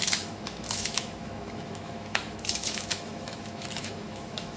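Dry bay leaves crackling as they are broken apart by hand: a run of short, sharp, irregular crackles, thinning out near the end.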